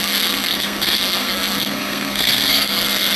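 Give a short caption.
High-voltage plasma arc between a hand-held wire and a plant leaf, a hissing, crackling buzz that comes and goes in stretches as the wire nears and leaves the leaf, over a steady low hum. The hot plasma is burning the leaf bit by bit.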